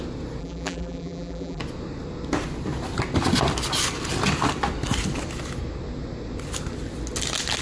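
Foil trading-card pack wrapper crinkling as it is handled, with a few light clicks at first and crackles from about two and a half seconds in. A denser burst of crinkling near the end as the pack is torn open.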